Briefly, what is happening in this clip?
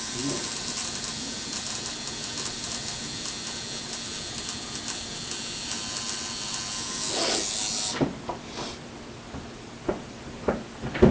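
Tattoo machine buzzing steadily while tattooing skin.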